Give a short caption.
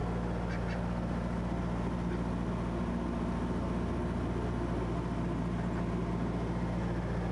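A narrowboat's engine running steadily under everything, with a white domestic duck quacking.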